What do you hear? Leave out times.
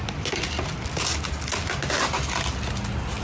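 Cardboard shipping box being cut open and unpacked by hand: irregular scraping and crackling of tape and cardboard with sharp clicks and knocks.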